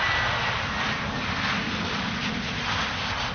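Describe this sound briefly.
Boeing 737-800's two CFM56-7B turbofan engines at takeoff thrust on the takeoff roll and lift-off: a steady jet noise with a high fan whine.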